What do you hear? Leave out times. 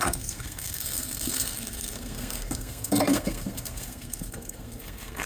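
Water splashing and trickling from the water heater's opened plumbing, mixed with irregular clicks and knocks of parts and tools being handled.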